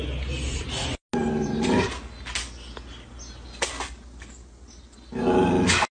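A dog growling and vocalising loudly, cut off suddenly about a second in. More loud dog vocal sounds follow, with a few clicks in a quieter middle stretch.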